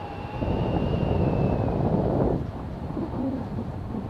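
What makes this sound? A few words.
wind noise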